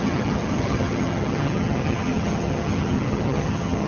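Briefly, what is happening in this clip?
12-series passenger train departing behind a DE10 diesel locomotive.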